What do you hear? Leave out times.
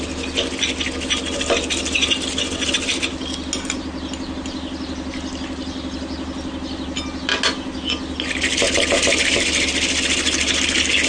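Small handheld battery whisk of the milk-frother type whirring in warm jelly liquid in a glass bowl, whipping it into froth.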